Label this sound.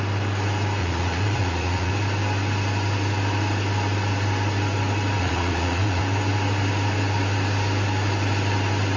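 lathe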